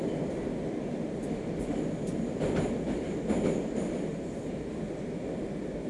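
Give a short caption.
Moscow Metro 'Moskva' (81-765) train running at speed, heard from inside the carriage.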